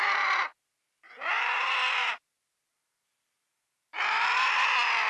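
Vulture calling: three harsh, screeching calls, each about a second long, with dead silence between them.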